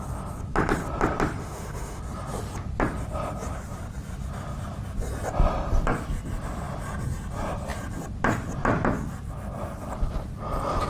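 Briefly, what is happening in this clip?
Chalk writing on a blackboard: faint scratching punctuated by a handful of sharp taps as the chalk strikes the board.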